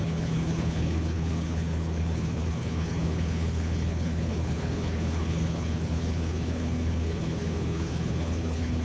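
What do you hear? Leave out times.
Cessna 152's four-cylinder Lycoming O-235 engine and propeller running steadily in flight, heard from inside the cabin as a loud, even drone.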